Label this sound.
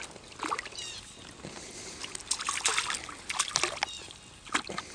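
fish splashing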